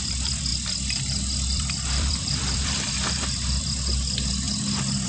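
Night insects, crickets, calling steadily: a continuous high trill with a faster pulsing chirp above it, over a steady low rumble and a few faint clicks.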